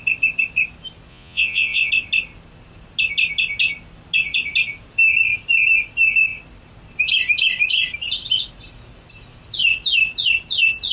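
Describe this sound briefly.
Small songbird chirping in quick trilled bursts of rapid high notes, each burst repeated after a short pause.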